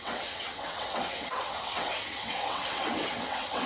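Thick almond halwa sizzling in a nonstick pan as it is stirred with a wooden spatula, with a single light clink about one and a half seconds in.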